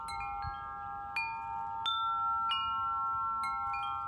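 Metal chimes ringing softly: about eight light strikes at uneven intervals, their tones overlapping and ringing on as a steady chord.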